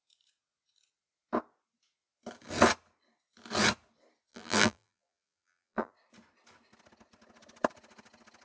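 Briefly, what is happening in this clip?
Chef's knife cutting fresh ginger root on a bamboo cutting board.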